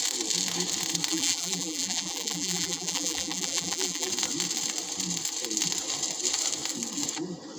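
Electric arc welding: the arc crackles and hisses steadily, then cuts off suddenly about seven seconds in as the arc is broken.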